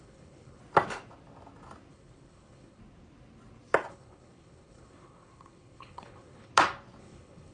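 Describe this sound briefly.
A plastic water bottle crinkling and clicking as it is handled, with water poured into a drinking glass.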